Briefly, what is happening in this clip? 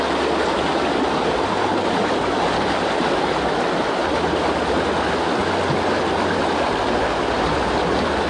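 Steady rushing of a small mountain river's flowing water, with a low rumble that comes and goes underneath.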